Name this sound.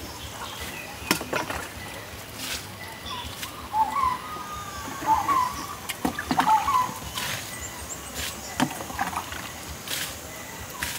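birds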